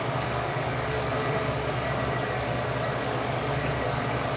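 Steady mechanical drone with a low hum and a thin high whine, even and unchanging in level, while motor oil pours from quart bottles into a funnel.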